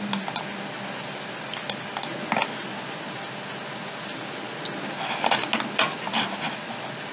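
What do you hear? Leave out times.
Scattered sharp clicks from working a computer's mouse and keys, coming in irregular clusters over a steady faint background noise.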